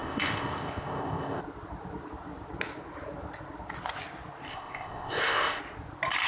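Plastic Lego pieces and a minifigure clicking and clattering on a hard tiled surface as a hand handles them: a sharp click about half a second in, a few soft clicks, then two louder rattling clatters near the end.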